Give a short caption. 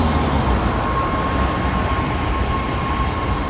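Airbus A320neo jet engines running up to takeoff thrust as the airliner rolls along the runway: a whine that slides slowly down in pitch as the aircraft passes.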